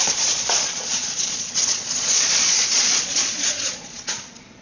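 Gloved hand mixing raw chicken drumsticks in marinade in a plastic basin: wet squishing and the plastic glove crinkling in uneven surges. It fades off about four seconds in, with a single sharp tick just after.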